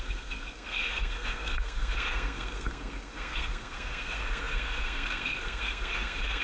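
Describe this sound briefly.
Wind rushing over a helmet-mounted camera's microphone as a mountain bike rolls fast down a dirt trail, with steady bike rattle and a few sharp knocks over bumps.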